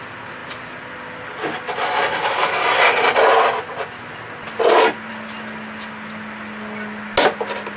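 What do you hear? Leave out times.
Iron pipe legs and fittings being handled and turned against the wooden shelf boards.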